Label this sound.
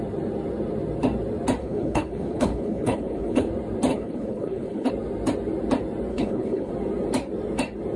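hammer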